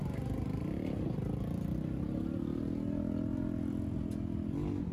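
A vehicle engine running close by. Its pitch climbs about a second in, holds steady, then drops away near the end.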